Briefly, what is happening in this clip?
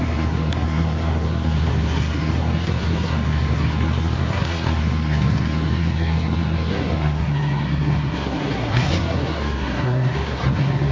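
BVP-1 infantry fighting vehicle's UTD-20 V6 diesel engine running steadily, heard from on top of the hull.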